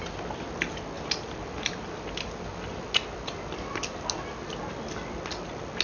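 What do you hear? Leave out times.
Someone eating rice by hand from a steel plate.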